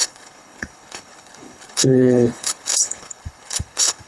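A few small clicks at the computer while code is navigated. There is a soft click near the start, a sharp click about three seconds in, and a few faint ticks after it. A short hummed 'hmm' comes just after two seconds.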